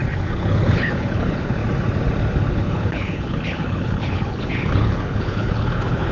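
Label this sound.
tractor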